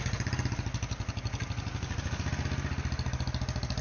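Motorcycle engine idling close by, a steady fast putter that holds an even beat throughout.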